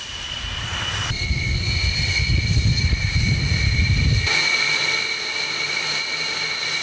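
Military jet aircraft engines on an airfield: a low rumble that builds over about five seconds and cuts off abruptly, under a steady high turbine whine.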